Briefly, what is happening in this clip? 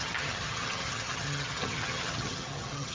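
Fried masala sizzling in a non-stick pan as yogurt is stirred into it with a wooden spatula: a steady hiss over a low hum.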